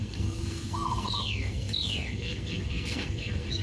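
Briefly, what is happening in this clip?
Birds calling.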